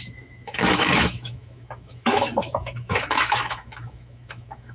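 Rustling, crinkling packaging in three or four short bursts with a few light clicks and knocks, as a package of salmon is cut open and handled; the loudest burst comes about half a second in.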